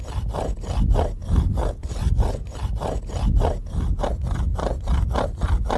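Toothed copper saw blade rasping back and forth across stone in quick, even strokes, about four a second. The soft copper teeth make little headway in the rock.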